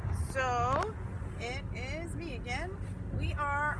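Steady low rumble inside a car's cabin, with a woman's voice talking over it in short phrases.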